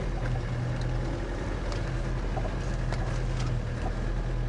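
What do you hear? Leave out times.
Land Rover Defender 90's 300Tdi four-cylinder turbodiesel engine running steadily at low speed, heard from inside the cab, with scattered clicks and knocks from the vehicle jolting over a rough track.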